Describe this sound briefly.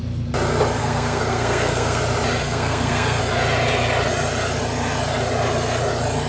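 Handheld gas torch blowing its flame over glazed grilled eel pieces to sear them.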